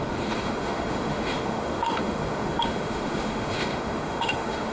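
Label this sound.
axe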